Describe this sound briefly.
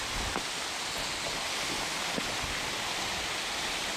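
Small hillside waterfall cascading over rock ledges.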